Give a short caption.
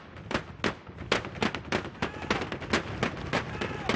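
Long wooden-looking percussion poles struck on the stage floor in a rhythmic stick routine.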